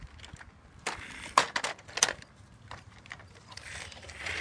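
A few sharp plastic clicks and knocks from a toy monster truck being handled close by, followed near the end by a short rustling hiss.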